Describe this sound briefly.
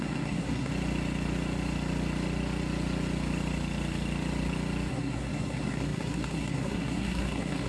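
Portable bandsaw mill running steadily, its engine holding an even speed as the saw head and band blade are pushed along a log.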